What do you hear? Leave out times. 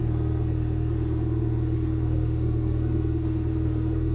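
Cold start of a Mk6 VW GTI's turbocharged 2.0-litre four-cylinder through an XForce catback exhaust with the stock downpipe.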